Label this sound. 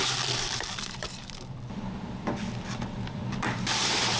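running water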